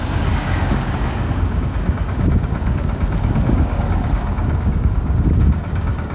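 City street traffic: a steady low engine rumble, with a car driving past close by and louder swells about two and five seconds in.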